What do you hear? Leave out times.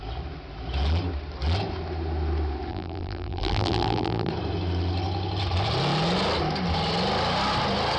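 Rock buggy's engine revved hard in repeated bursts, its pitch rising and falling again and again as the buggy climbs a steep rock ledge.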